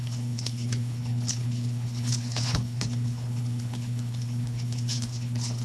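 Scattered light taps and rustles as a foam rubber mouse pad is handled, set down on a spiral-bound paper notebook and pressed flat, over a steady low electrical hum.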